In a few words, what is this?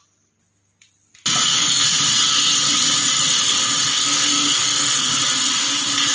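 electric churn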